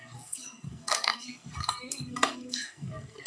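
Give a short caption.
A person biting and chewing fried chicken eaten by hand: wet, smacking mouth sounds with a few sharper clicks.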